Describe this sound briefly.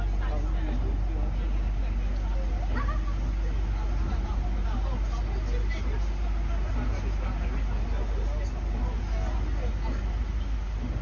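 Steady low rumble of a vehicle's engine and tyres on a wet road, heard from inside the vehicle, with indistinct chatter of voices in the background.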